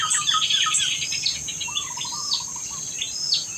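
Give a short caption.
Small birds calling.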